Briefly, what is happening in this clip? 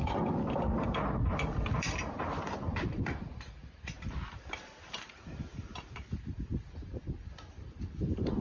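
Steel swivel trailer jack being worked onto a trailer tongue's mount.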